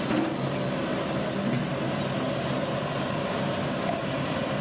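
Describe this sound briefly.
Vadas deep-frying in a kadai of hot oil: a steady sizzle over a steady low background rumble.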